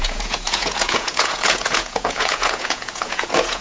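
Foil trading-card pack wrappers crinkling as they are handled and drawn out of a cardboard box: a quiet, irregular run of small crackles.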